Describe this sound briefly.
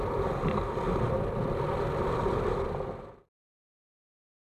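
Steady rush of airflow over the microphone of a camera mounted on a hang glider in flight.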